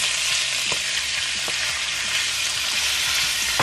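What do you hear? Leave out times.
Raw pork pieces sizzling in hot oil with garlic and onion in a stainless steel pan as the meat starts to brown, stirred with a wooden spoon, with an occasional knock of the spoon against the pan.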